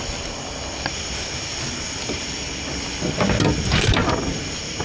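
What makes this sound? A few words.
landing net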